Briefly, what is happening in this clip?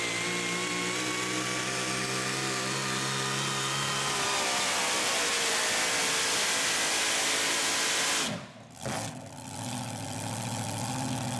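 A pulling vehicle's engine idles.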